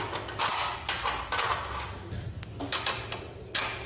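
Aluminium solar-panel mounting rails and their fittings being handled on a tile floor: an irregular run of short metallic knocks, clinks and scrapes, the loudest about two-thirds of a second in and another near the end.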